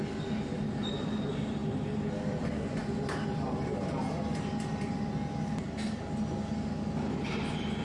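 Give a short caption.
Indoor tennis hall ambience: a steady low machine hum throughout.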